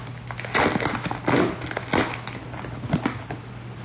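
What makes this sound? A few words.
card pack wrapper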